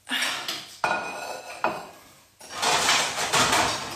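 Ceramic bowls and dishes knocking and clattering as a large serving bowl is pulled out of a crowded cupboard: three sharp knocks, then a longer rattle near the end.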